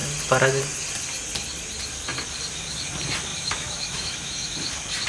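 Night insects chirping steadily in a fast, even, high-pitched pulse, with a few faint light taps.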